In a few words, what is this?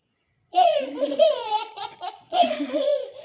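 baby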